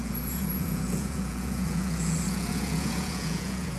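A bus driving past close by on a wet road, engine and tyre noise swelling about two to three seconds in, over a steady low hum of idling vehicles.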